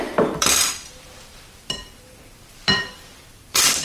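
Kitchen utensils working in a glass mixing bowl of thick salad: a scrape, then two light clinks against the glass that ring briefly, and a louder scrape near the end.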